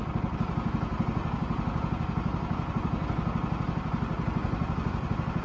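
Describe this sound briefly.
Portable bandsaw sawmill's gasoline engine idling steadily.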